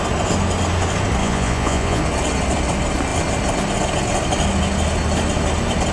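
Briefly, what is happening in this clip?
Steady low rumble of a homemade aluminum beer-bottle alcohol stove burning on denatured alcohol under a stainless steel pot of water that is just coming to the boil.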